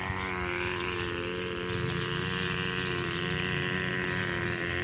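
OS 15LA two-stroke glow engine of an Ugly Stik RC model plane running steadily at high revs, a droning whine whose pitch rises slightly about a second in and then holds.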